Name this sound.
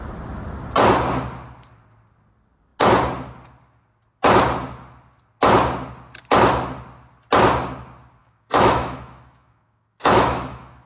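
pistol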